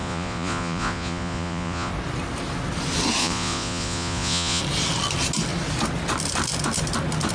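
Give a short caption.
A wooden chopstick jabbed again and again into coarse granular bonsai soil in a small pot, giving faint gritty scratching and a run of small clicks as the soil is worked down around the roots during repotting.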